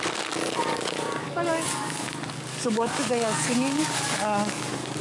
Maha Gandar Yone St, Mandalay, Myanmar (Birma) - little nuns go for alms
little nuns, orphan girls, go for alms near the big Mahagandayon monestary. people give food and money for them.